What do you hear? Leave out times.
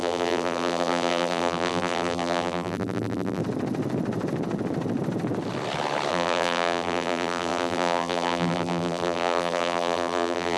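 Helicopter hovering low overhead, its rotor and turbine running steadily.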